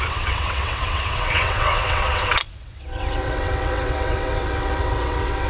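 A freight locomotive's air horn sounding one long, steady multi-note blast, starting about two and a half seconds in just after a sharp click, over a steady low rumble.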